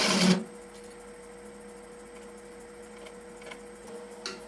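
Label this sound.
wood lathe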